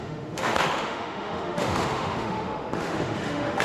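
Badminton rackets striking a shuttlecock in a rally: three sharp hits a second or two apart, echoing around a large hall.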